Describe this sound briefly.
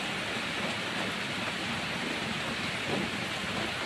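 Steady hiss of rain.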